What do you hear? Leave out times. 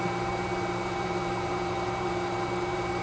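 Mosaic Palette+ filament splicer running: its cooling fan makes a steady hum with a few fixed tones while it feeds spliced filament out.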